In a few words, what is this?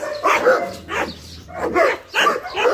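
dog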